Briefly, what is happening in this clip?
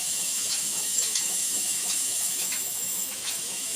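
Old stationary diesel 'black engine' running steadily, driving a flour mill through a long flat belt.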